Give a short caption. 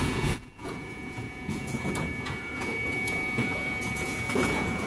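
Automatic cup-mask production line running, with clattering stations and pneumatic actuators working over a steady high whine.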